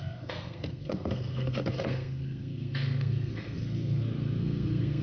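Pink hard-plastic storage box lid being lifted off and handled: a cluster of sharp plastic clicks and knocks about a second in. A steady low hum comes in about three seconds in.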